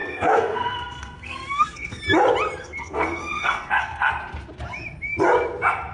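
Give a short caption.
Siberian husky puppy barking and whining in repeated short bursts, with some high drawn-out whines among them.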